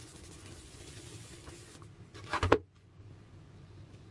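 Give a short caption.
Green scouring pad scrubbing baking-soda paste over a rusted metal helmet: a steady, rough rubbing.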